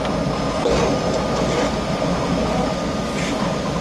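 A sharp click about a second in and a fainter one near the end, as small magnets are worked into a white 3D-printed plastic magnet-insert piece by hand. Under them runs a steady machine hum with faint high whining tones.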